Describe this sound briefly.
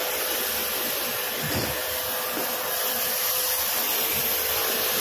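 Steady rushing air noise with a faint steady hum, as from a rooftop package air-conditioning unit's fans running.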